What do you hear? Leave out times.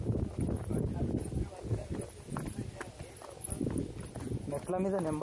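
Footsteps going down stone steps, a string of short sharp footfalls, with people talking nearby.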